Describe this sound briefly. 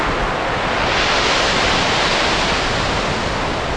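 Ocean surf on a sandy beach.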